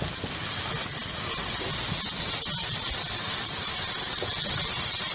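Marinated soya chunks sizzling steadily in hot oil in a frying pan.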